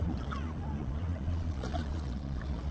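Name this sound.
kayak paddle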